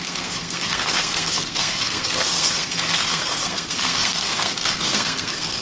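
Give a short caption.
Aluminium foil crinkling continuously as hands roll it tightly around a stuffed guinea fowl breast.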